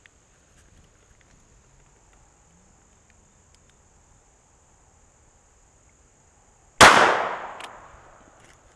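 A single .22 Long Rifle shot from a Ruger LCR revolver firing Federal Punch ammunition: one sharp crack about three-quarters of the way in, with its echo dying away over about a second.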